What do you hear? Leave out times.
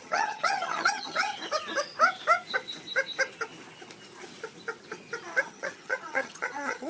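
Young puppies whimpering: a few faint calls.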